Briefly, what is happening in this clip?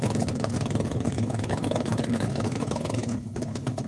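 A drag-race motorcycle accelerating away, its engine note falling and fading into the distance.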